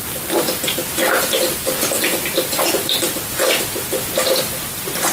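A person gulping water from a plastic bottle: a series of faint swallows, about one every half second.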